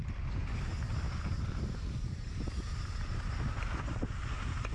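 Mountain bike descending fast on a loose, dry dirt trail: a steady rumble of tyres and wind buffeting the microphone, with scattered small clicks and rattles from the bike.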